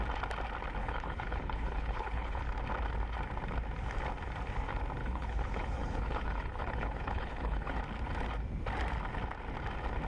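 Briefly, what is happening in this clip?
Wind rushing over a rider-mounted action camera's microphone with the rattle and tyre noise of an enduro mountain bike descending a rocky dirt trail: a steady low rumble with a few sharp knocks from the bike hitting bumps.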